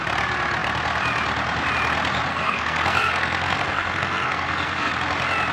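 A steady vehicle engine running, with a hiss over it and faint short high chirps about twice a second.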